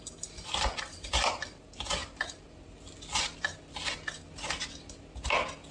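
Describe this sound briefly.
Knife finely chopping an onion.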